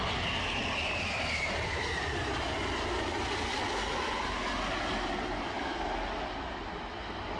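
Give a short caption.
Jet engines of a Tu-22M3 swing-wing bomber at takeoff power on its takeoff roll.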